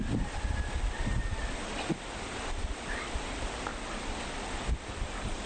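Wind buffeting an outdoor clip-on microphone: an uneven rushing noise with a heavy low rumble.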